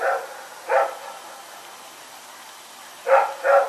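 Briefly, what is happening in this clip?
Belgian Malinois dog barking in short groups of two or three sharp barks, about eleven in all.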